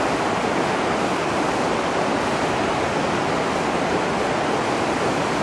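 River in flood rushing past: a steady, even rush of high, fast-running water.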